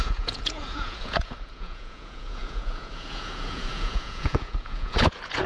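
Wave breaking over a camera held at the water's surface: rushing surf and whitewater with wind on the microphone and several sharp splashes, the loudest about five seconds in.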